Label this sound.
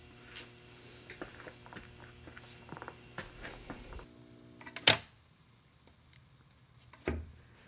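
plating jar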